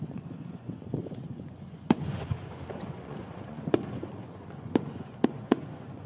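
Aerial firework shells, No. 8 (about 24 cm) chrysanthemum shells, bursting high overhead as five sharp bangs over a low rumble. The loudest comes about two seconds in, and four more follow between about four and six seconds.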